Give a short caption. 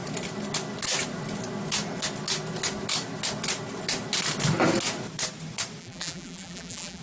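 Benchmade 51 Morpho butterfly knife being flipped.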